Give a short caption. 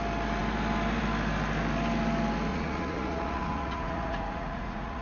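Bull Power 577 tractor's 76-horsepower diesel engine running steadily under load as it pulls an 18-disc harrow through damp soil.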